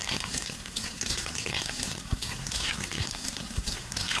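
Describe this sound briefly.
A person chewing crunchy snack chips: a faint, continuous run of small crunches and crackling clicks.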